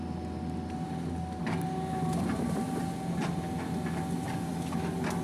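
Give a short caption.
PC200 hydraulic excavator running steadily while digging a ditch, heard from inside the cab: a constant engine hum with a steady high whine, broken by scattered sharp knocks and clanks.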